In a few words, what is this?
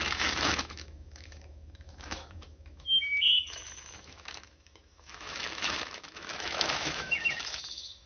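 plastic bag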